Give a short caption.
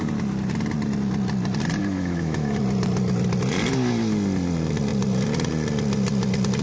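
Yamaha RD350 two-stroke parallel-twin engine on contact-breaker points ignition, idling and being blipped.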